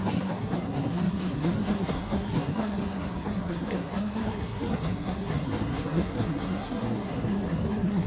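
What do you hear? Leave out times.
A train of 2 ft narrow-gauge passenger carriages rolling steadily past.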